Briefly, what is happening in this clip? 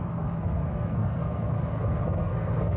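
Road traffic on the highway bridge.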